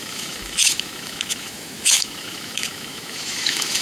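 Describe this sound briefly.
Knife spine scraped hard down a flint (ferro) rod.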